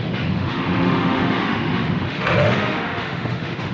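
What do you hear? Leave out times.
Film battle sounds of explosions.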